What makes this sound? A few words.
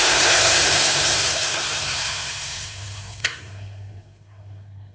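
frying oil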